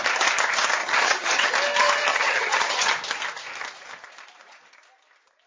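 Audience applauding, with a few voices calling out, fading away over the last couple of seconds.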